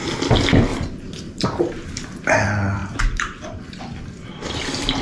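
Soup being slurped and sipped from bowls, with a few short knocks and clinks of dishes on the table.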